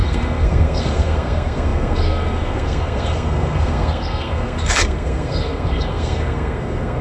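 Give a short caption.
Fabric rubbing on the phone's microphone, making a steady low rumble, with a few sharp clicks and faint, short high chirps scattered through it.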